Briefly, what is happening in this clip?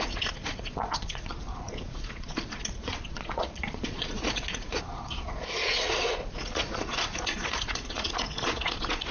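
Close-miked chewing and crunching of bibimbap mixed with raw julienned radish salad and spring cabbage kimchi: a steady run of small crisp crunches, with a few louder mouth sounds in between.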